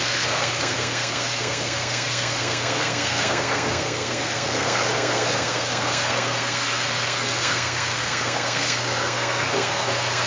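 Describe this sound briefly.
Pet grooming blower dryer running steadily: a loud, even rush of air from the hose nozzle over a constant low motor hum.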